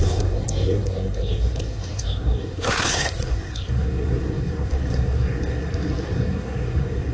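A small traíra (wolf fish) released into pond water, hitting the surface with one brief splash about two and a half seconds in.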